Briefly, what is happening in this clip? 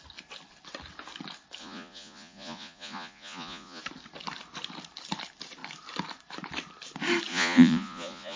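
A Doberman eating a soft iced dog birthday cake: a steady run of short wet licks, chomps and mouth smacks.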